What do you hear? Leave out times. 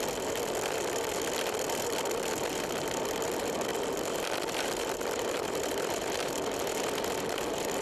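Steady wind rush on a bicycle-mounted camera's microphone as a road bike descends at speed, unbroken throughout.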